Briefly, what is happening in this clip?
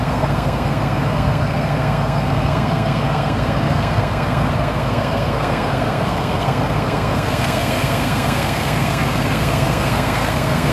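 Diesel engine of a GMC dump truck idling steadily while the hydraulic dump bed is raised.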